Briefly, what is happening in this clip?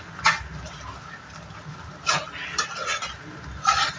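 Metal spoon scraping and clinking against a stainless steel pan as thick milky vermicelli is stirred.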